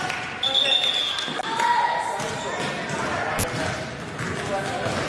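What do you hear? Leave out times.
Basketball practice on a hardwood court, echoing in a large gym.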